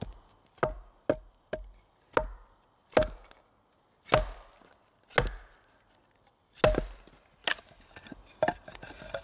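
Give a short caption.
Axe splitting short pieces of oak.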